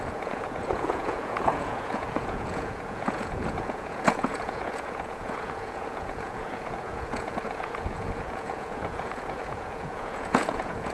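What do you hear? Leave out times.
Bicycle rolling over a brick-paved street: a steady rumble of tyres on the pavers with a rattle from the bike.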